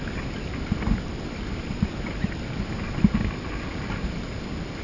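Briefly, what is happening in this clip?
Small waves lapping and slapping against the hull of a small fishing skiff, with scattered low knocks against the boat.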